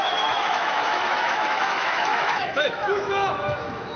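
Arena audience applauding and cheering a judo ippon, an even wash of clapping that cuts off sharply about two and a half seconds in. A few short calls follow in the hall.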